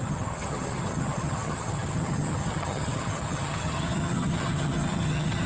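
Brushless electric motor and pusher propeller of a foam RC fighter plane giving a faint, steady whine as it flies at a distance, under gusty wind noise on the microphone.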